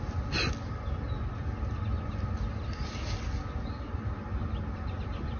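Handling noise from hand work on an air-conditioner line set: two sharp clicks less than a second apart, then a brief rustle about halfway through, over a steady low rumble.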